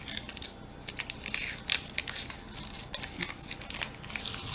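Folded cardboard packaging handled and pulled open, crinkling and crackling with many small clicks.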